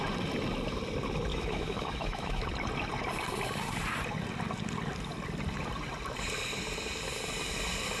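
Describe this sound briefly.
Underwater noise heard through an action camera's waterproof housing.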